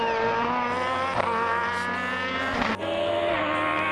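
Peugeot 207 Super 2000 rally car's engine pulling hard, its pitch climbing steadily as the car accelerates out of a hairpin. The sound breaks off abruptly about three seconds in.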